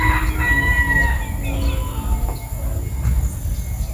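A rooster crowing once, a single drawn-out call that ends about one and a half seconds in, over a steady low rumble.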